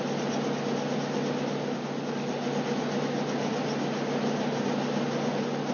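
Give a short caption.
Pencil scratching on paper in quick back-and-forth hatching strokes, filling in dark shading against the edge of a drawn object.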